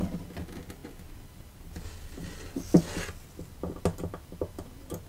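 Light clicks and taps of handling a 3D-printed PLA padlock and a small hex key as the key is fitted into a pin-chamber screw, with one louder knock about halfway through.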